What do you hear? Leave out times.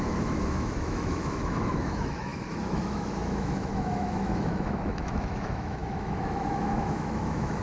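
Electric go-kart running at speed, heard onboard: a motor whine that rises and falls in pitch as the kart speeds up and slows for corners, over steady rumble from the tyres and chassis.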